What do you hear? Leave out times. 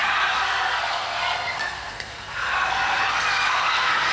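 Large crowd cheering and shouting, many high voices at once, in two surges with a brief lull in between.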